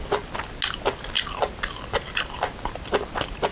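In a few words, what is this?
chewing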